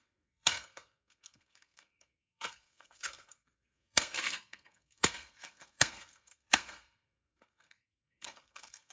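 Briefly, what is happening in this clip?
Claw hammer repeatedly striking the crushed metal motor housing of a ceiling fan on concrete: dozens of sharp, uneven blows with a couple of short pauses.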